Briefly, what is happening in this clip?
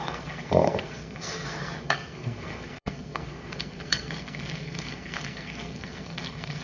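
Wire whisk stirring a thick flour-and-beer batter in a ceramic bowl, with irregular light clicks and scrapes of the wires against the bowl.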